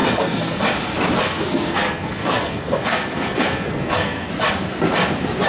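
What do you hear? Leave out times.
Steam-hauled heritage train running, heard from an open carriage window.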